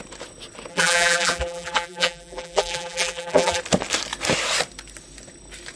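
Cardboard trading-card hobby box torn open by hand, a run of rips and crinkles with a few sharp snaps, starting about a second in and stopping just before five seconds in.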